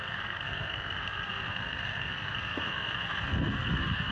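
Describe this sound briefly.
Ford F-550 Super Duty truck engine idling steadily.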